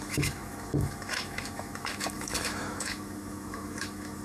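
Light clicks and knocks of a circuit board and plastic multimeter case being handled and fitted together, two sharper knocks about half a second and half a second in, then a few fainter ticks.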